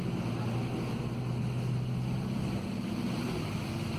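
Inside a Volvo B5RH hybrid city bus under way: a steady drone from the hybrid drivetrain under the hiss of tyres on a wet road.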